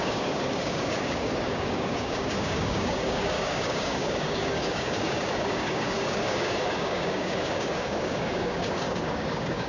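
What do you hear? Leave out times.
Norfolk Southern mixed freight train passing close by, its cars' wheels rolling and clattering over the rail.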